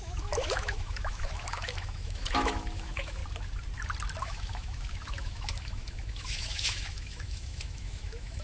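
Pond water sloshing and trickling around a person wading through it, with a few short splashes, the largest about six seconds in, over a steady low rumble.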